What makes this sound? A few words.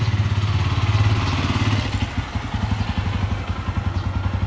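engine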